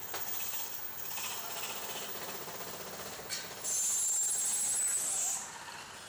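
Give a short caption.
Capstan lathe running and machining metal: a steady motor hum under irregular, harsh cutting noise, with high-pitched squeals coming and going as the tool works the part.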